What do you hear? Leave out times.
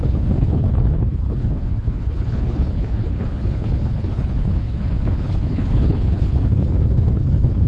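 Wind buffeting the microphone aboard a moving boat: a loud, steady low rumble that flutters unevenly.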